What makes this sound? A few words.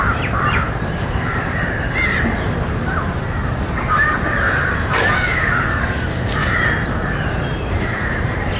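crow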